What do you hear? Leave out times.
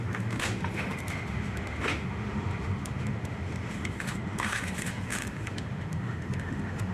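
Pan of chicken broth boiling hard over a wood fire, bubbling steadily, with a few sharp pops or crackles.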